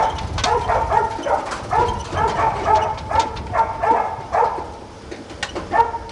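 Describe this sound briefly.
Animals calling over and over, with metal clanks from a sheep-handling machine.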